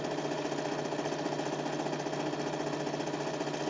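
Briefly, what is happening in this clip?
Super 8 film projector running, a steady mechanical rattle that does not change.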